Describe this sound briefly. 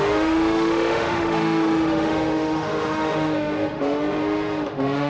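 Naturally aspirated engine of a BMW E36 3 Series drift car revving in short bursts.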